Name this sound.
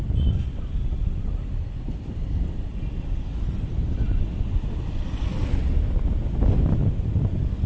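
wind noise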